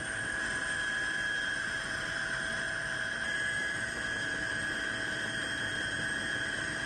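Helicopter cabin noise heard from inside the cockpit in flight: the turbine engine and rotor make a loud, steady noise with a constant high whine.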